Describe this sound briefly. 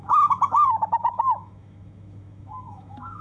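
Zebra dove (perkutut) singing.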